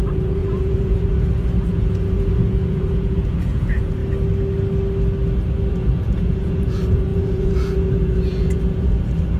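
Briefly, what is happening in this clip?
Cabin noise of an Airbus A320 taxiing after landing: a steady low rumble from the engines at idle and the wheels rolling, with a steady mid-pitched hum over it.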